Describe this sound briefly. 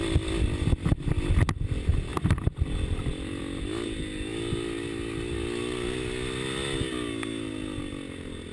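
Enduro motorcycle engine running hard under a rider, its revs climbing and dropping again and again. Sharp knocks and clatter from the bike jolting over rough ground break in here and there.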